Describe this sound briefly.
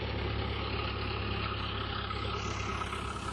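Old farm tractor's engine running steadily while the tractor, bogged in deep mud, tries to drive out on logs wedged under its rear wheels.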